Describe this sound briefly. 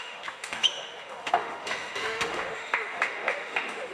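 Table tennis rally: the celluloid ball clicking off rubber rackets and the table in quick succession, with short squeaks of players' shoes on the court floor. A low murmur of voices from the hall lies underneath.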